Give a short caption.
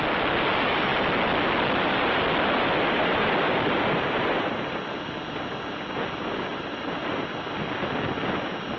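Align 600-class radio-controlled helicopter heard from its onboard microphone.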